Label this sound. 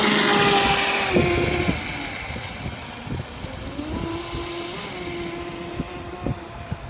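RC boat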